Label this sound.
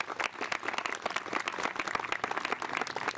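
crowd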